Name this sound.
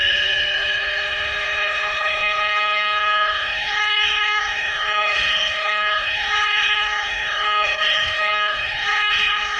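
siren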